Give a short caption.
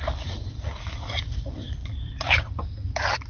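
Irregular crunching and crackling, with several sharper, louder snaps at uneven intervals.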